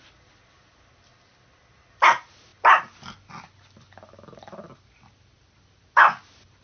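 Small Chihuahua giving alarm barks at unfamiliar road-work noise: two sharp barks about two seconds in, half a second apart, then a few softer woofs and a low grumbling growl, and one more sharp bark near the end.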